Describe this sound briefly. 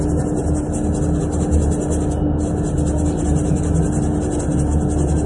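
A toothbrush with toothpaste scrubbing a white sneaker, rapid back-and-forth rubbing strokes that go on steadily, over a steady low hum.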